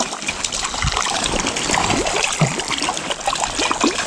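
Shallow stream water trickling and splashing, with a small hooked trout thrashing at the surface and irregular small splashes throughout.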